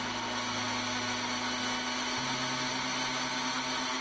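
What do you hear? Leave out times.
Countertop electric blender running steadily on its shake setting, blending milk, vanilla ice cream and fruit into a milkshake.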